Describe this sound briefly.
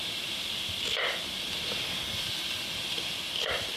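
Chef's knife chopping an onion coarsely on a wooden cutting board: four separate knocks of the blade on the board, unevenly spaced, over a faint steady sizzle of pork shoulder browning in a pot.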